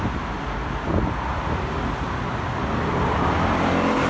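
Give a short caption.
Steady road traffic noise from a busy city street.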